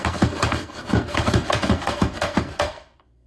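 Pampered Chef Rapid-Prep Mandoline chopping apple pieces, clacking rapidly at about four to five clacks a second as the food is pushed through the blades and the handle is worked. The clacking stops about two and a half seconds in, with a couple of last clicks near the end.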